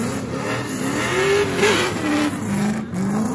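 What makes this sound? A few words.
car engine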